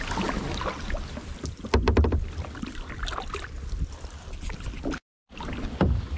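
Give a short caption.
Two people paddling a tandem sea kayak: double-bladed paddles dipping and splashing in calm water at an irregular rhythm, with wind buffeting the microphone.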